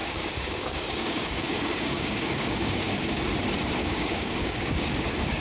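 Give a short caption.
Steady rain falling in a storm.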